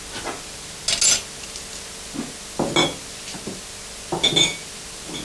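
Crockery plates and cutlery clinking as they are handled: a series of light, separate clinks, the loudest about a second in.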